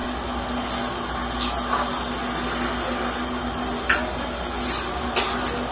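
A person eating instant noodles from a plastic bowl with a fork: chewing and slurping noises with a few short sharp clicks, the loudest about four seconds in, over a steady low hum.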